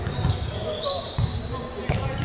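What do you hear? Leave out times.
Basketball bouncing on a hardwood court in a large echoing indoor hall, a string of low thumps, with players' indistinct voices calling out across the court.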